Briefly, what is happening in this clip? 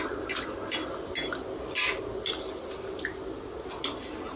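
Metal fork tapping and scraping on a plate as noodles and peas are picked up.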